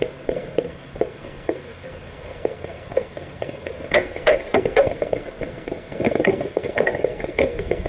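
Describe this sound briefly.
Paintball markers firing in irregular quick strings of sharp pops, over a low rustling noise.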